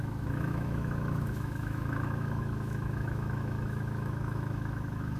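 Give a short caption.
Audi sedan's engine running at low revs as the car pulls slowly out of the garage.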